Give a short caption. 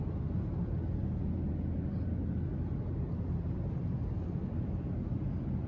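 Steady low cabin drone of a Boeing 737-900 airliner in flight, the CFM56 engines and airflow making an even rumble inside the economy cabin.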